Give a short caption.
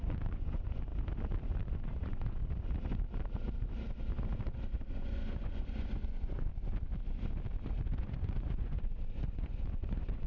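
Wind buffeting the microphone of a camera on a moving motorcycle, with the motorcycle's engine and road noise underneath as a steady low rumble.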